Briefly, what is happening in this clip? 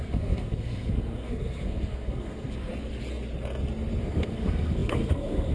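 Wind buffeting the camera's microphone over open sea, with water splashing and sloshing against the hull of a small boat.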